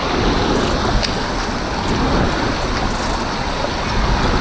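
Steady wind rushing over the microphone, a rumbling hiss with no pitch to it, with one faint click about a second in.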